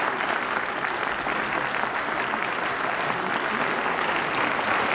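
An audience applauding steadily, a dense clatter of many hands clapping, the sustained ovation at the close of a band performance.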